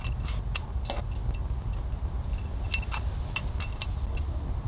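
Metal hand tools clinking against the water pump pulley and its bolts on a BMW M54 engine: a handful of sharp, irregular metallic clicks over a few seconds, over a steady low hum.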